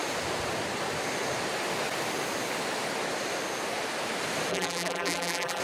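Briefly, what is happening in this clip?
Steady seaside ambience of rippling harbor water washing against a concrete quay, mixed with light wind, an even hiss with no sudden sounds.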